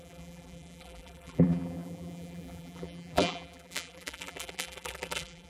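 A tracer shot firework going off: a dull thump about one and a half seconds in, a loud bang near the middle, a second sharp crack, then a quick run of crackling cracks.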